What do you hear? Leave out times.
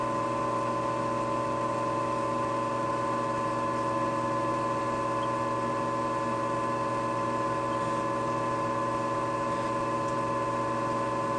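Steady hum of an egg incubator's fan and heater, made of several fixed tones.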